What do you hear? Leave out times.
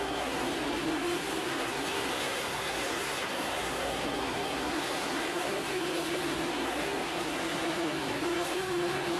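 Square-pad orbital floor sander with an attached dust-collection vacuum running steadily while screening an oak hardwood floor: a loud, even hum with one strong steady tone under the hiss of abrasive and suction.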